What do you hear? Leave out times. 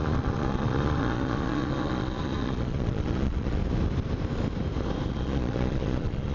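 Yamaha XTZ 250 Ténéré's single-cylinder engine accelerating away from a stop.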